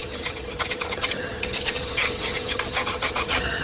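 Carpenter pencil scratching and ticking along paper as it traces around the edge of a cast-iron lathe steady rest, a run of light, irregular strokes. A faint steady hum sits underneath.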